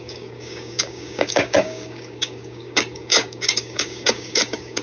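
Wet mouth sounds of fingers being sucked and licked clean of sauce: a short slurp at the start, then a run of sharp smacking pops, the two loudest about one and a half seconds in.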